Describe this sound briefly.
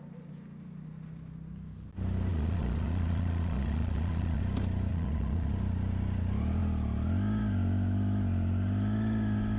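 Motorcycle engine running as the bike rides slowly through town, with steady low engine tones that shift in pitch as the rider changes speed.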